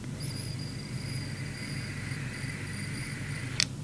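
A long draw on a vape through a loose-fitting drip tip on a Quasar rebuildable dripping atomizer: a thin, steady high whistle over soft airflow hiss, held for about three seconds, which the vaper finds really annoying and blames on the drip tip not fitting. A short click ends it just before the end.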